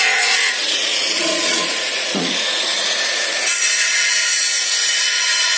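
Angle grinder with an abrasive disc running on a cast aluminium wheel rim, grinding it down to bare metal to strip the oxide film before the crack is welded. Its steady whine turns rougher and lower for about three seconds soon after the start, then returns.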